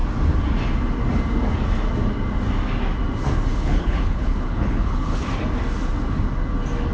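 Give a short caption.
Tokyo Metro 02 series subway train running, heard from inside the car: a steady rumble of wheels and motors on the track.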